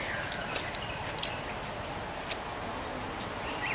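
Outdoor ambience: a steady noisy background with a few sharp clicks in the first half, and faint high chirps near the start and again near the end.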